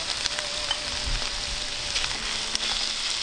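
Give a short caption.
Pork mince sizzling as it drops into hot oil in a non-stick frying pan with onion and garlic, with a steady high sizzle and a spatula pushing and scraping the meat about.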